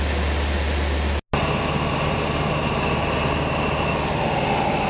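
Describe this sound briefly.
Light aircraft's engine and propeller droning steadily, heard from inside the cabin.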